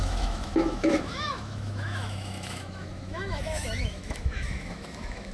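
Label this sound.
truck engine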